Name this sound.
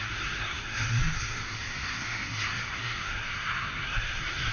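skis on snow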